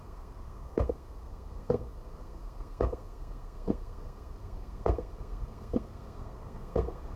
Albany Street, Edinburgh, Edinburgh, UK - Playing the railings and bouncing on the paving stones
19 Albany Street was another address at which Catherine Hogarth lived in Edinburgh as a young girl. I went to stand outside this building, to listen to its ambiences and atmospheres, to play its railings, and to hear the sounds that are present now. Obviously, there is much traffic. However fortuitously there is also a loose paving stone on which one can invent mischievous percussion, and also the sound of some glass recycling being done elsewhere further down the street...